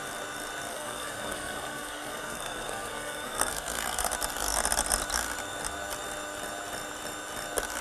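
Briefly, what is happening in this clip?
Electric hand mixer running steadily, its two beaters whipping cream in a stainless steel saucepan. Louder rattling and scraping of the beaters against the pan comes and goes several times.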